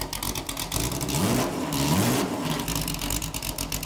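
Southern GT40 replica race car's engine idling loud and uneven, then blipped twice in quick succession about one and a half seconds in, the revs snapping up and dropping straight back each time before it settles to idle again. The pickup is violent and fast.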